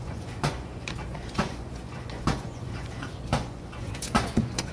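A series of short, sharp clicks or knocks, about one a second, with three coming quickly together near the end.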